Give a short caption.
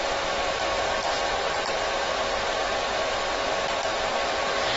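Computer mouse buttons clicking: about ten scattered clicks, some in quick pairs like double-clicks, over a steady low hiss.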